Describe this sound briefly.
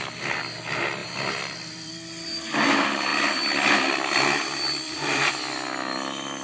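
Outrage Fusion 50 RC helicopter flying 3D aerobatics: the rotor blades and drivetrain whine and whoosh, rising and falling in pitch and loudness as the model loads its blades through each manoeuvre.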